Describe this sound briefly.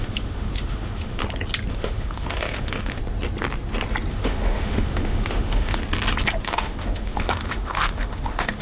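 Close-miked biting and chewing of chocolate-coated ice cream bars on sticks: a dense run of irregular crackles and crunches as the chocolate shells break, with wet chewing between.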